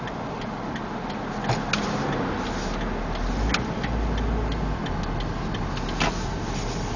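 Turn-signal indicator ticking steadily in the cabin of a Toyota Prius, about two ticks a second, over the low rumble of the car rolling slowly.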